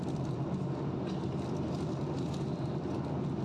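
Steady airliner cabin noise: the engines and rushing air heard from inside the passenger cabin, a loud, even rumble.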